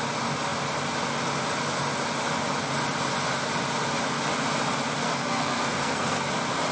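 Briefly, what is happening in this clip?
John Deere 8R tractors' diesel engines running steadily under load, pulling KMC six-row peanut pickers whose machinery runs along with them.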